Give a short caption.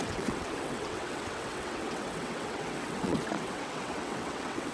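Shallow river rushing steadily over rocks, with irregular splashes as a person wades through the water pushing a floating plastic cart.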